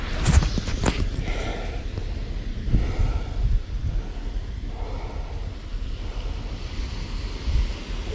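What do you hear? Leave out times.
Wind buffeting a handheld camera's microphone, with handling knocks and faint voice sounds.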